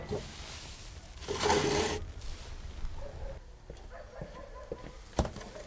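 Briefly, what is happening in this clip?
Kindling burning in the firebox of a steel wood-burning stove, with the metal firebox door being shut: a few sharp metallic knocks.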